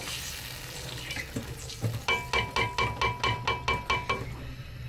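A plastic slotted spoon stirring peas and water in a non-stick pan, with a faint sizzle. About two seconds in, roughly ten quick ringing taps follow at about five a second, as the spoon is knocked against the pan's rim.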